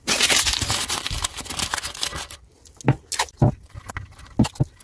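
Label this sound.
masking tape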